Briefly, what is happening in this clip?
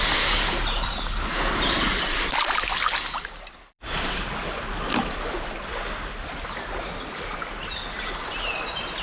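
River water flowing.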